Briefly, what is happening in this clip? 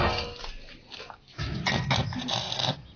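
Metal clanks and clinks.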